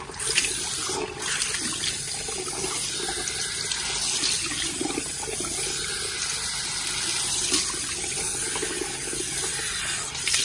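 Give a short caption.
Handheld shower head at a salon shampoo bowl spraying water through wet hair and splashing into the basin as the hair is rinsed. A steady rush of water that shifts in level as the sprayer moves around the head.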